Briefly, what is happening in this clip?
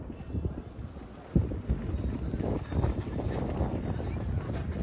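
Wind buffeting the microphone in gusts, a low uneven rumble, with faint voices of people around.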